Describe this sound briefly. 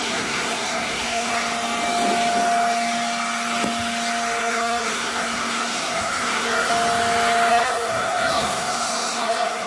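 Worx electric leaf blower running steadily at full speed, a high motor whine over a loud rush of air, blowing water off a car's wheel.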